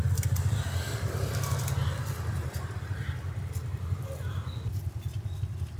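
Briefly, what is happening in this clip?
A motorbike engine idling close by, a steady low hum, among street traffic. Faint voices, and now and then a short click or rustle of food being packed in plastic bags and banana leaf.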